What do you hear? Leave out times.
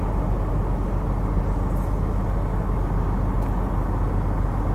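Steady low rumble.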